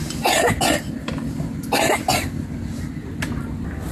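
A person coughing: two short coughing bouts, each a quick double cough, about half a second and two seconds in.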